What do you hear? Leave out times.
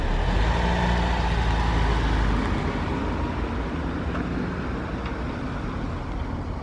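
Volkswagen Jetta sedan pulling away and driving off.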